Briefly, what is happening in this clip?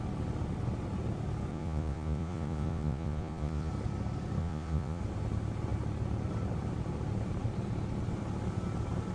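Single-engine propeller plane's engine and propeller in cruise flight, a steady low drone heard from inside the cockpit.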